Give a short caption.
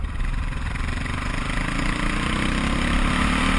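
KTM 530 EXC's single-cylinder four-stroke engine running under way on a gravel road, its pitch rising and falling with the throttle, under steady rushing wind and road noise on a helmet-mounted camera.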